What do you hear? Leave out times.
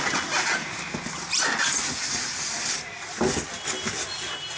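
Polystyrene foam packing squeaking and scraping against the cardboard carton as it is worked loose and lifted out.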